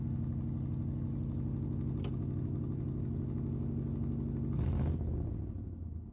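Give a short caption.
1982 Dodge D250's 318 V8 on a four-barrel carburettor idling steadily through dual exhaust with glasspack mufflers.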